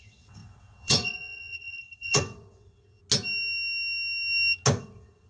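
Multimeter continuity beeper sounding twice, a steady high beep of about a second each, as a hydraulic-pump solenoid is switched on and off. Each beep starts and stops with a sharp click of the solenoid engaging and releasing. The beep shows the solenoid's contacts closing and passing power: a working solenoid.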